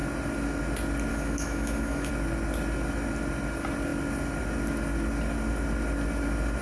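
A steady low mechanical hum and rumble, with a few faint scattered ticks.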